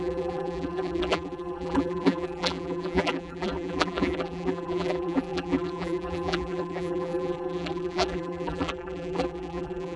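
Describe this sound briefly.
Backhoe loader's diesel engine and hydraulics running under load, heard from inside the cab.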